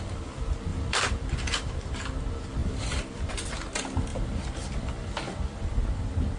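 Clicks and light knocks of metal and plastic PCP air-rifle parts being handled during assembly, with one sharper clack about a second in.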